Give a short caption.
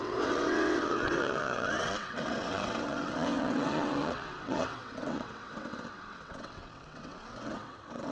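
Enduro motorcycle engine revving up and down again and again as it is ridden.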